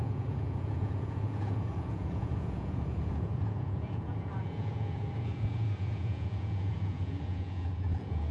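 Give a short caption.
Cummins ISL9 diesel engine of a 2010 NABI 40-SFW transit bus, heard from the rear seats while working under load.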